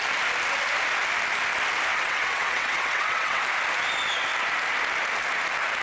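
A large crowd applauding, starting suddenly and holding steady.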